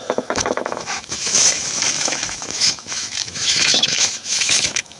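Handling noise from a phone being picked up and moved: a dense run of clicks, knocks and rubbing against its microphone, cutting off suddenly about five seconds in.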